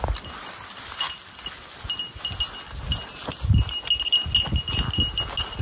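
Footsteps along a woodland trail, with gusts of wind buffeting the microphone, the strongest about three and a half seconds in. A bird chirps over and over in the background, more busily in the second half.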